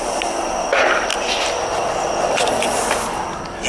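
A single sharp bang about a second in, taken for a gunshot, with a few fainter clicks over a steady rustling noise.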